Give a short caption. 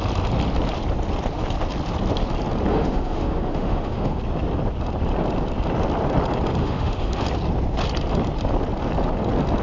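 Mountain bike descending a gravel track: tyres rolling over loose stones and wind buffeting the handlebar-mounted microphone, a loud steady rumble.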